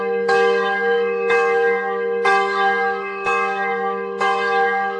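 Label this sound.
church bell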